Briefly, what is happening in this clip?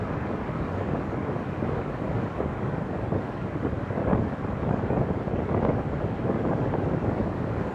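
Wind buffeting a microphone mounted outside on a car's roof, over the steady noise of the car driving on a paved road, with gusty swells.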